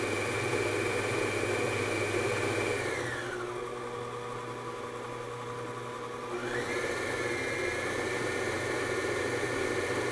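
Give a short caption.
Stand mixer motor running at speed, its beater churning thick cheesecake batter with a steady whine.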